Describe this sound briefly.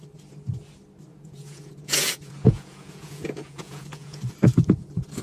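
Small metal Beretta gun parts being worked on a workbench.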